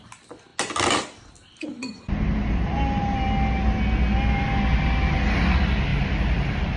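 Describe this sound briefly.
A metal spoon clinks lightly against a ceramic bowl.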